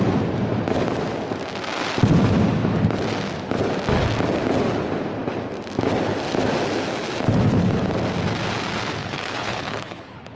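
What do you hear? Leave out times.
Fireworks display.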